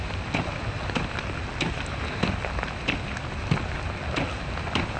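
Footsteps on a wet sand-and-gravel trail at a steady walking pace, about three steps every two seconds, over a constant hiss of rain.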